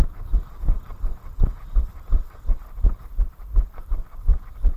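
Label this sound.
footsteps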